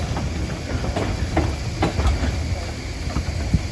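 Narrow-gauge Fowler steam locomotive and its train running past close by: a low rumble with irregular clanks and knocks of running gear and wagons.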